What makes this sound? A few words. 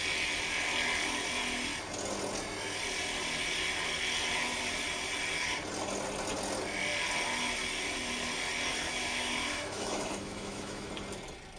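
drill press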